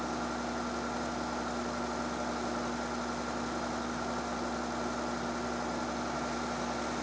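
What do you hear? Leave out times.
Bulldozer diesel engine idling steadily at a constant pitch.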